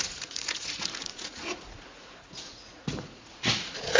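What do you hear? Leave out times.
Wrapper of a novelty chocolate crinkling and tearing as it is handled and unwrapped.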